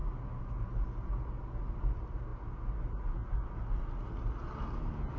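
Road and engine noise of a car driving, picked up by a dashcam: a steady low rumble.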